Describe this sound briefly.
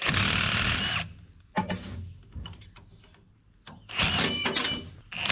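Hammer blows and tool clanking on metal while the snapped tractor driveshaft U-joint is taken apart.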